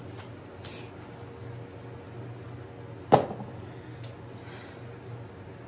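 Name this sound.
tabletop knock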